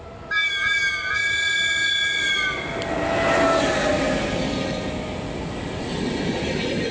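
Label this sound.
train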